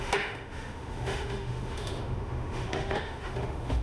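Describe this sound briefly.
Irregular wooden knocks and clatters from an actor and props on a wooden stage floor, over a steady low rumble.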